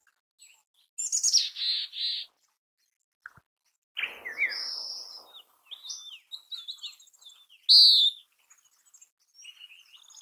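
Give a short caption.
Mountain chickadee calling: bouts of short, high chirps and buzzy call notes with quiet gaps between them.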